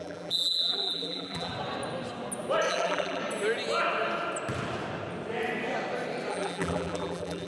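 Basketball bouncing on a hardwood gym floor amid players' voices, echoing in a large gymnasium, with a steady high tone for about two seconds near the start.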